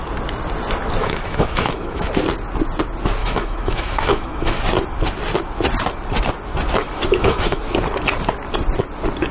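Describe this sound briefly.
Close-miked biting and chewing of a frozen ice cream bar on a stick.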